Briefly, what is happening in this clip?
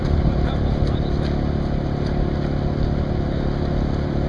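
Steady low droning hum with faint, unclear voices of people at times.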